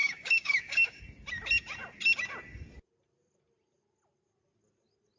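Grey francolin calling: two runs of loud, rapidly repeated shrill notes, each about a second long, the sound cutting off suddenly about two and a half seconds in.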